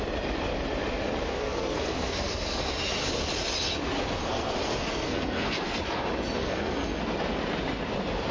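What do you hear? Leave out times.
Freight cars of a long mixed freight train rolling past at steady speed, a continuous rumble of wheels with clickety-clack over the rail joints.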